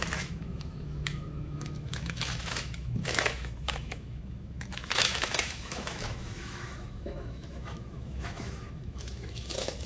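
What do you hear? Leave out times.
Thin plastic packaging crinkling in irregular bursts as it is handled: small clear bags of screws and the wrapping around a new NAS unit.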